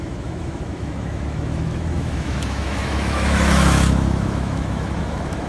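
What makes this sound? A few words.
car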